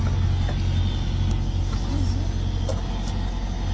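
Steady low hum of a semi-truck's engine running, heard from inside the cab, with a few faint clicks.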